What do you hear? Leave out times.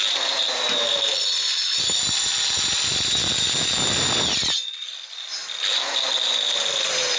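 Handheld Bull marble cutter fitted with a coarse 30-tooth wood blade, plunge-cutting into a wooden block while the trigger is feathered.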